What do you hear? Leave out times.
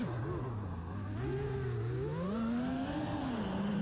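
FPV freestyle quadcopter's motors and propellers whining.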